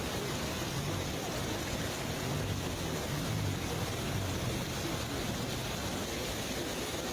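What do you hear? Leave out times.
Loud, steady rushing noise of street traffic.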